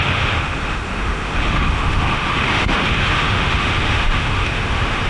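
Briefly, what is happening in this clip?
Wind rushing over the microphone of a camera worn by a paraglider pilot in flight, a steady noise.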